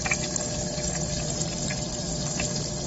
Sound effects > Natural elements and explosions
WATRMisc-Samsung Galaxy Smartphone, CU Water Dispenser, Reptile, Automatic Nicholas Judy TDC
An automatic reptile water dispenser.
Phone-recording, automatic, dispenser